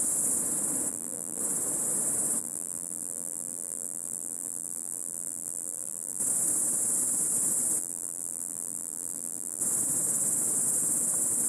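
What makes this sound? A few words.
cicada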